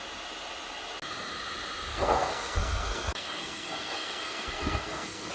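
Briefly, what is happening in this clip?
Handheld hair dryer blowing steadily as hot air is played over a car's vinyl bonnet wrap to soften it for peeling.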